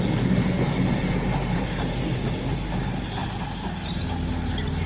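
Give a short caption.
Model railway train running past on the track.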